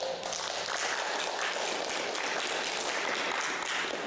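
Audience applause, many people clapping. It breaks out suddenly and holds at a steady level.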